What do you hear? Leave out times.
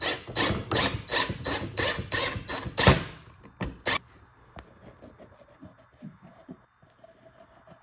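One-handed bar clamp being tightened onto pine leg pieces by rapid trigger squeezes.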